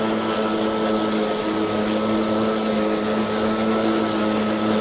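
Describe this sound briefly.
Kobalt 80V battery-powered self-propelled lawn mower running as it cuts thick, wet grass: a steady motor-and-blade hum at an even pitch, with a thin higher whine above it.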